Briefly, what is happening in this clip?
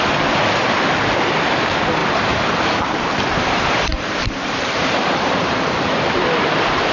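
Mountain stream rushing steadily.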